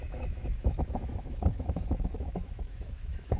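Low steady rumble with irregular soft thumps and knocks through a microphone, the loudest a little under one and a half seconds in; no speech.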